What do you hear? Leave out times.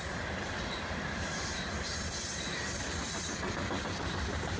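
Freight train of open-top gondola cars passing close by: a steady rumble of wheels on rail.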